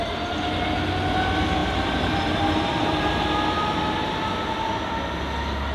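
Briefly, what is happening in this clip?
Train passing.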